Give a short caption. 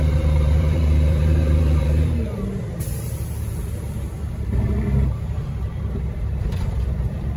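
Caterpillar 3306 diesel engine of a 1999 Ford Sterling truck running hard and steady.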